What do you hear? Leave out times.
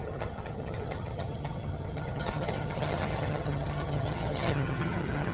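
Bobcat T300 compact track loader's diesel engine running steadily.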